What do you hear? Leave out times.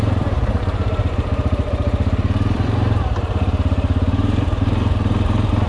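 CFMoto 450L ATV engine running at fairly steady revs, its pitch wavering a little as the throttle changes.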